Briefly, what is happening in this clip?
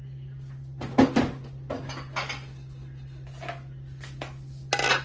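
Meat cleaver chopping raw chicken on a wooden chopping board.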